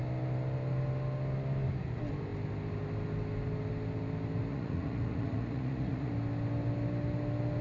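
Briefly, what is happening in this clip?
Cabin sound of a 2009 Audi RS4's V8 accelerating hard on a race track. Its engine note climbs in pitch and drops back at each upshift, over tyre and road noise.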